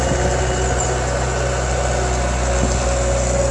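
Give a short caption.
Diesel engine of a Liebherr wheel loader running with a steady low hum, growing gradually louder as the machine draws closer.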